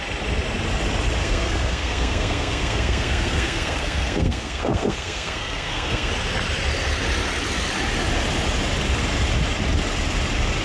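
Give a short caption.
City street traffic noise: a steady low rumble of passing vehicles.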